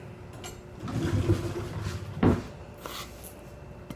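A kitchen drawer being handled: a soft sliding rumble, then one sharp knock about two and a half seconds in as it is shut.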